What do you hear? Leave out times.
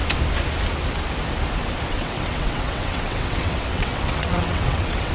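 Wind rustling dry autumn maple leaves in the trees, with a low rumble of wind buffeting the microphone and scattered light ticks of dry leaves.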